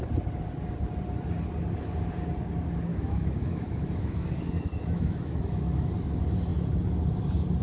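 Harbour ambience: a steady low rumble of boat engines and water, with a faint steady hum over it.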